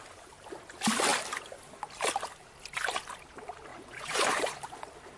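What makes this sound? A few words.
lake waves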